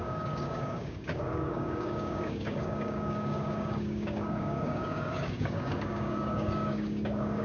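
Electrolux LAI17 17 kg top-load washing machine agitating a load in a normal (non-turbo) wash: a steady motor whine that breaks off briefly about every second and a half as the agitator changes direction, with water sloshing through the laundry.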